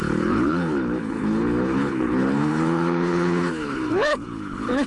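Crossfire RM250 dirt bike's 250 cc single-cylinder engine revving up under throttle, with a short dip about a second in, climbing and held high for a couple of seconds, then dropping off as the throttle closes just before four seconds in.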